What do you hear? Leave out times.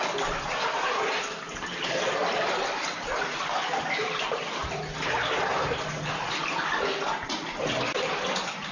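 Water sloshing and splashing in irregular surges as people wade along a flooded mine adit.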